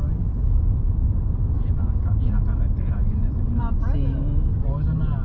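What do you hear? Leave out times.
Steady road and engine noise heard inside a moving car's cabin at highway speed, with low voices talking now and then over it.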